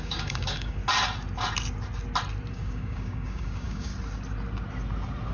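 A few short rustles and scrapes from food being handled, the loudest about a second in, over a steady low hum.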